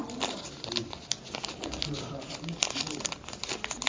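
A small packaging wrapper being handled and pulled open by hand, with irregular crinkling and sharp little crackles.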